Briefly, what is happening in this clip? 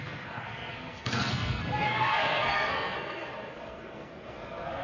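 Volleyball game play in a reverberant sports hall: the ball is struck and bounces again and again while players' and spectators' voices shout and call out between the hits.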